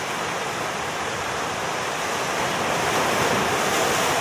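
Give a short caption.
Sea surf breaking and churning among coastal rocks.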